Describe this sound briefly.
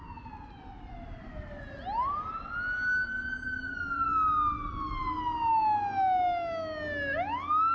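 An emergency vehicle siren on a wail pattern.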